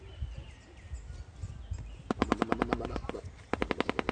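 Shoebill clattering its bill in two rapid bursts of sharp knocks, about twelve a second, like machine-gun fire, starting about halfway through. It is the hungry shoebill's attention call, begging for food.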